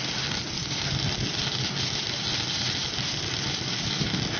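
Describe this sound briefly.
Stick (shielded metal arc) welding on a steel truck chassis rail: the arc gives a steady crackling hiss.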